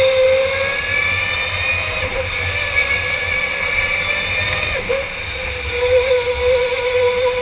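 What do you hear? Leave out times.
Electric go-kart's motor whining, its pitch climbing as the kart accelerates and dropping back as it slows for the corners, several times over.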